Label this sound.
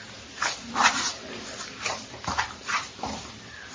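dough kneading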